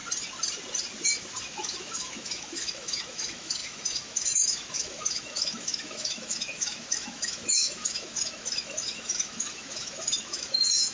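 Warp knitting machine running, a steady mechanical clatter of about four clicks a second over a low hum, with a few louder metallic clinks.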